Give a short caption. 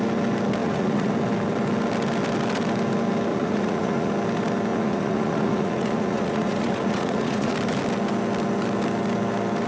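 A Drifter ultralight aircraft's engine runs steadily in flight at an even pitch.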